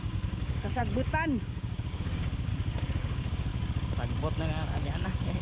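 ATV engine running steadily at low speed, a fast even putter.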